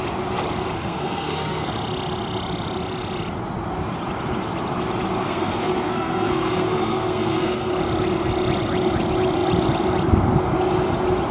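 Boeing 747-400 freighter's four jet engines running at taxi power as it taxies: a steady jet whine over a constant low hum, growing slightly louder toward the end.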